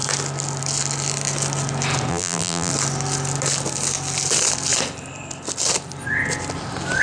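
A knife cutting and tearing into a tape-wrapped parcel: irregular scraping and crinkling of the packing tape and wrapping, with sharp clicks and a couple of short squeaks near the end.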